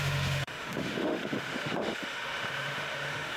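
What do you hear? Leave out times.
Compact farm tractor's engine running under load while it drags a disc plow through dry rice stubble, with a steady engine drone and a few short clunks. The engine note shifts a few times.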